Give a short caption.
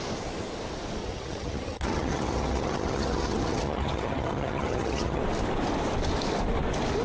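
River rapids.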